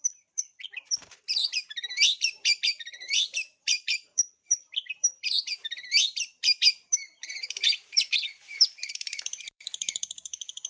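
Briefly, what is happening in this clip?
Long-tailed shrike (cendet) singing in full voice: a fast, near-continuous chatter of short, scratchy notes.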